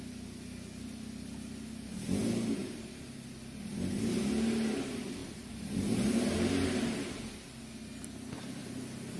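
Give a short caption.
Porsche 968's 3.0-litre four-cylinder engine starting from cold.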